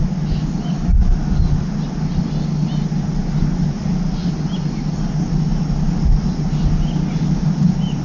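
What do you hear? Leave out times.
Insects chirring steadily in waterside vegetation.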